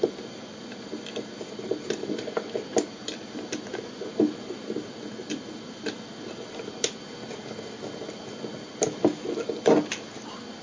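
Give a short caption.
Small clicks and taps of hands handling a 3D printed plastic block and its M3 bolts and clamp plate.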